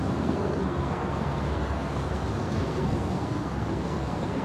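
Steady ship-at-sea ambience: a low rumble under an even, rushing wind-like noise.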